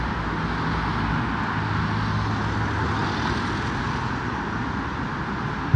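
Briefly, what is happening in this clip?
Road traffic rumbling over a level crossing beneath a concrete road bridge.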